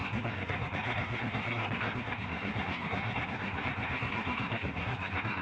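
Small fishing boat's engine running steadily while trolling, with a rapid, even pulse.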